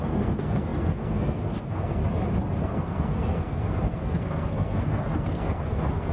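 Steam roller running as it moves slowly along the street, a loud, steady low rumble with no clear beat.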